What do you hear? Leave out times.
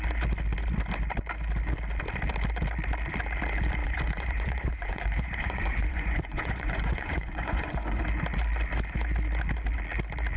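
Wind buffeting the microphone during a fast mountain bike ride on a dirt trail: a loud, constant low rumble, with many small knocks and rattles from the bike over rough ground.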